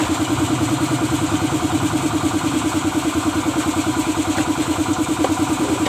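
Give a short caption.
A steady mechanical drone like a small engine running at idle, with an even pulsing beat throughout.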